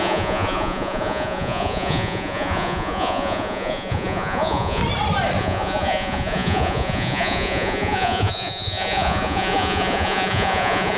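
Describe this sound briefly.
Basketball game in a large echoing gym: a ball dribbled and bouncing on the court among indistinct shouts and chatter from players and onlookers.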